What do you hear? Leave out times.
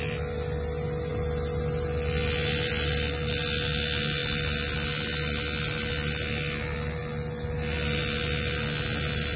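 Steady buzzing hum of a pneumatic engraving handpiece driving a graver into a steel gun frame, with a constant mid-pitched tone over hiss.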